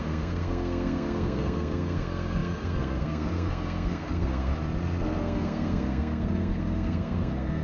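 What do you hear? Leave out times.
Large farm tractor's engine running steadily as it pulls a vertical TMR feed mixer wagon.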